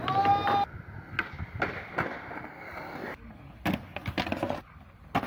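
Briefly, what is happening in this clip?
Skateboard wheels rolling on smooth concrete, broken many times by sharp clacks of the board popping and landing.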